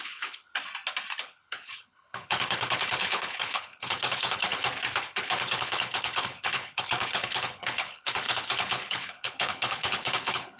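Two metal spatulas chopping and tapping on a steel cold plate, working a mass of ice cream. It starts as sparse clicks and becomes a fast, nearly continuous metallic rattle a couple of seconds in.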